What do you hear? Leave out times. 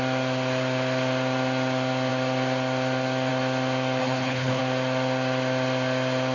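Echo PB-8010 backpack leaf blower's two-stroke engine running steadily at full throttle, with the rush of air from its fan.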